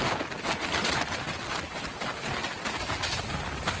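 Double-decker express train running at speed through a station without stopping, heard from an open coach door: a steady rush of wheels on rail with rapid clicking clatter and wind on the microphone.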